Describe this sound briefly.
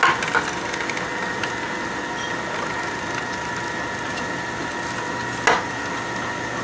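Vertical Omega masticating slow juicer running with a steady motor hum as leftover pulp is fed through it, with sharp cracks and clicks now and then.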